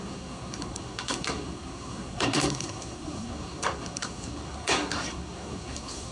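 Scattered sharp clicks and light knocks from hand work on a metal print head: flush-cut side cutters snipping plastic ink tubing off a barb and being put down, and the print engine's sheet-metal parts being handled. The loudest knock comes about two and a half seconds in.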